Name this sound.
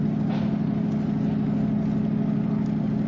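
engine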